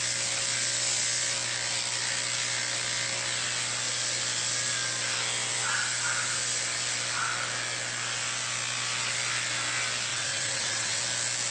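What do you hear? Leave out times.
Electric pet grooming clippers running steadily as they shave through a cat's heavily matted coat, with a few faint brief blips over the hum.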